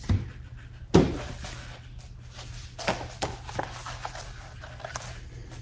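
Books being handled: a hardcover set down on a stack with a sharp knock about a second in, then faint rustling and light knocks as the next book is picked up.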